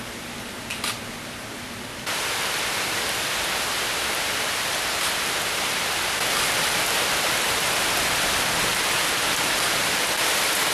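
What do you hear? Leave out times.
Steady rain hiss during a thunderstorm, with no thunder.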